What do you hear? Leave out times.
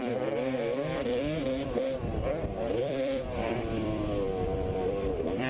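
Motocross dirt bike engine revving hard and easing off over and over as it is ridden through corners and down a straight, heard close-up from the rider's helmet.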